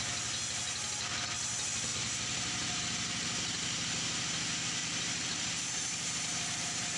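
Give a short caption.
Band sawmill running steadily, its vertical blade ripping a log lengthwise into planks, with a steady machine drone under the hiss of the cut.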